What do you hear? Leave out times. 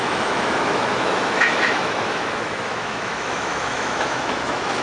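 Steady road traffic of cars and semi trucks passing through an intersection: engine and tyre noise that swells and fades as each vehicle goes by.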